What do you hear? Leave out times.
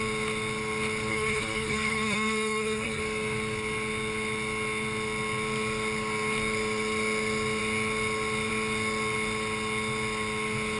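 Outboard motor on an inflatable boat running at a steady cruising speed across the sea, a constant engine hum with no change in speed.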